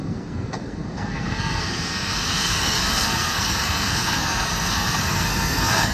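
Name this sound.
power tool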